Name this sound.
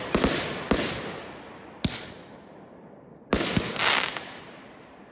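fireworks cake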